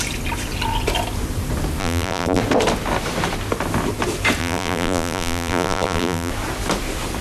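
Glassware clinking: a glass jug and drinking glasses knocked together a number of times, the loudest pair about two and a half seconds in, with some dripping and pouring of liquid.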